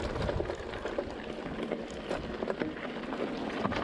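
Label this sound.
wind noise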